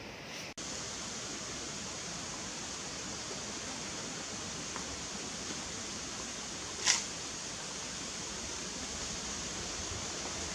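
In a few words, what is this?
stream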